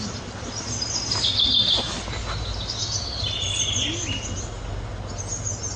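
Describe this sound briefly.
Birds chirping over a steady low hum of background noise.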